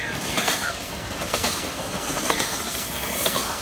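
Triple Crown RoadRailer freight train, highway trailers riding on rail bogies, rolling steadily past: a continuous rumble with irregular wheel clicks at the rail joints and a few brief wheel squeals.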